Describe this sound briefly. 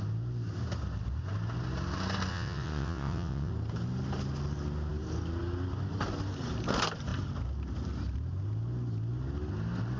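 Demolition derby car engines revving up and down, several at once, heard from inside one of the cars.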